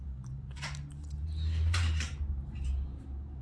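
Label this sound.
toy cars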